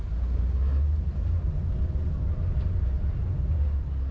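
Low, steady rumble of a vaporetto water bus under way, its engine and the wind on the microphone making an uneven low drone.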